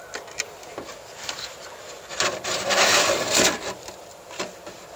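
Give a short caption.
Panels of a folding titanium wood stove being handled and fitted together: metal scraping on metal in several spells.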